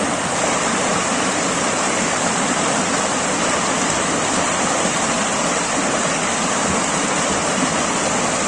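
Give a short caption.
Shallow rocky stream running over stones and small rapids: a steady, even rush of water.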